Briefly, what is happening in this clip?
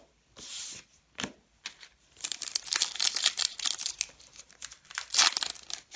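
A foil trading-card pack (2018 Panini Diamond Kings) being torn open and peeled apart by hand, a dense crinkling and tearing.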